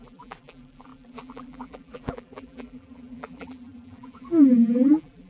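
A pet guinea pig held close, making small soft clicks and a faint low steady purr. About four and a half seconds in, a short, loud hummed 'mm' dips and then rises in pitch.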